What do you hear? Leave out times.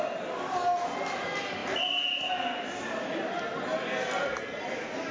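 Indistinct chatter of many voices echoing in a large gymnasium.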